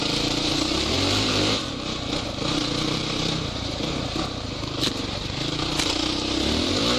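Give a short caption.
Off-road motorcycle engine revving up and down again and again as the rider accelerates, shifts and backs off over a sandy forest track, heard from a goggle-mounted camera, with a steady rushing hiss and scattered clatter.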